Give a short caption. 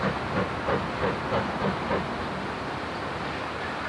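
GWR Small Prairie tank locomotive No. 5542 working steam.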